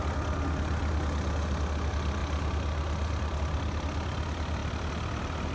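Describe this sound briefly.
New Holland 480 tractor's diesel engine running steadily under load, driving a wheat thresher through its PTO shaft, with the thresher's drum adding a steady mechanical din and a faint wavering whine.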